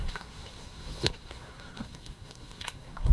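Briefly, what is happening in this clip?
Boots wading through a shallow stream.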